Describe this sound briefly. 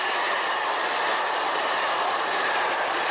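Freight train of empty container flat wagons passing through at speed.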